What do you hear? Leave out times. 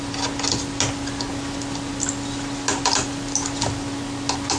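Scattered small clicks and taps of a screwdriver and fingers working on the metal body and lens panel of a Rolleiflex Automat TLR camera, slackening screws and nudging the panel round.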